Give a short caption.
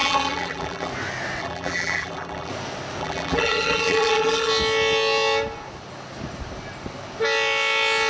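WDP-4D diesel locomotive's horn sounding five blasts as the train approaches.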